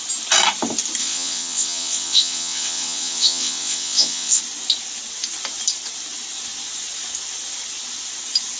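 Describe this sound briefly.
Pholourie fritters frying in hot oil in a pan: a steady sizzle with frequent small crackling pops. A few sharp knocks of the metal skimmer against the pan.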